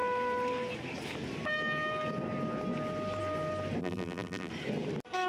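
Military band brass horn playing a slow funeral tune in long held notes, each note held steadily for one to two seconds and then changing pitch, over a low murmur of the crowd. There is a brief dropout about five seconds in.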